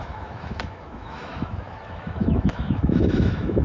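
Footsteps on pavement as someone walks with the recording phone, with wind noise on the microphone. Both grow louder about halfway in.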